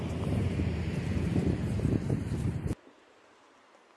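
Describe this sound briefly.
Wind buffeting the microphone outdoors.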